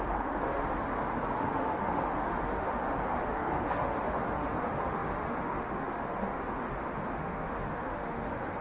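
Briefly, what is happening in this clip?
Steady hum of distant road traffic, slowly growing quieter.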